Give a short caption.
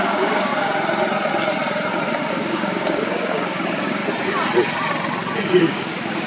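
Outdoor background noise with faint voices.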